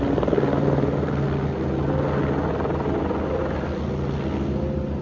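Firefighting helicopter with a water bucket slung below it, its rotor blades making a fast, steady chop overhead.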